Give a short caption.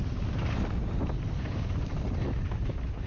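Wind buffeting the mountain bike's on-board camera microphone as a loud, steady low rumble, over tyre noise on a dirt trail, with a few short rattles from bumps.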